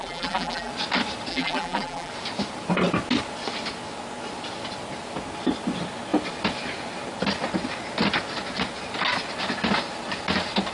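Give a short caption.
Wooden parts of a rocking chair knocking, tapping and rubbing as they are pushed by hand into notched joints: irregular short knocks and clicks, a few of them louder.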